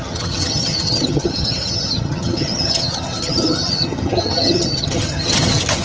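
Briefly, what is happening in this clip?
Loft pigeons cooing in low pulses, with wing flaps and scuffling on the cage floor, while a high, quick chirping repeats in the background.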